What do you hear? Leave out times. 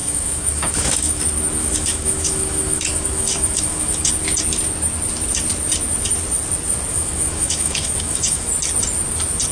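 A steady high-pitched insect trill, typical of autumn crickets.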